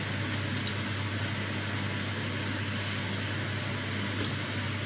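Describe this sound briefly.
A steady low hum with constant hiss, with scattered short clicks and smacks of a person eating soupy seblak with enoki mushrooms using a wooden utensil.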